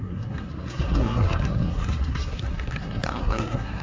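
Wind rumbling on the microphone, with a run of irregular splashes and clicks as a hooked trout is drawn in at the water's edge; it gets louder about a second in.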